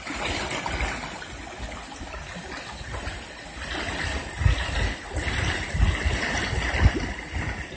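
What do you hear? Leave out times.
Creek water flowing and spilling over a low concrete weir, a steady rushing and gurgling.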